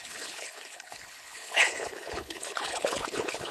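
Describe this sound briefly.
Footsteps scuffing and crunching over a stony shore.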